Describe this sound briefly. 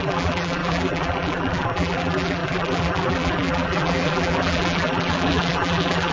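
Heavy 7–9 ft ocean surf breaking: a continuous, even wash of surf noise.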